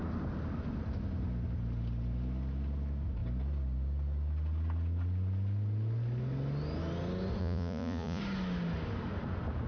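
Toyota Supra's turbocharged 2JZ-GTE inline-six under load, heard from beneath the car by the exhaust: the revs climb steadily for about seven seconds, then drop near the end. A faint high whine rises with the engine just before the drop.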